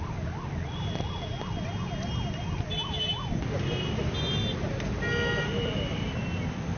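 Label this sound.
siren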